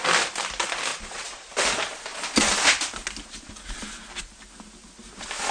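Footsteps scuffing and crunching over a debris-strewn floor, with rustling, in a few short separate bursts. The loudest come about one and a half and two and a half seconds in.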